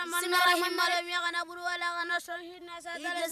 Unnamed Road, Markala, Mali - Turbo Quran 2
Turbo Qur'an 2 young boy recits surah